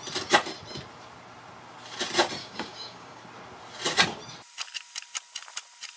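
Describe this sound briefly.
Hand-pushed carving gouge (chōkokutō) cutting hard, figured wood on the inner slope of a round wooden tray.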